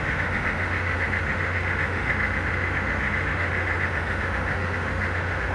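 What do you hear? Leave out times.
Sawmill machinery running steadily with a deep hum and a constant higher whine.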